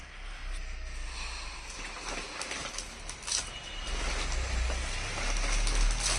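A low steady rumble, loudest near the end, under the rustle of a plastic sack and a few knocks as kite-string spools are pulled out of it and set down.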